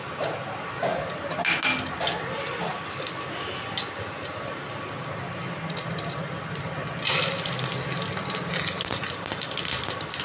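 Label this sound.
frying seeds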